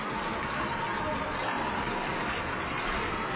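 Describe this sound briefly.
Ice rink practice noise: a steady hiss of many skates scraping the ice.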